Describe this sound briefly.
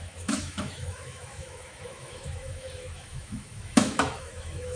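A knife and chicken carcass knocking against a stainless steel tray as a culled chicken is deboned by hand: several sharp clicks and clanks.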